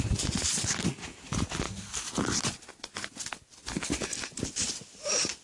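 Irregular rustling, scraping and light taps of things being handled close to the microphone.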